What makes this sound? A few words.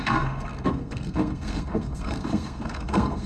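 ratchet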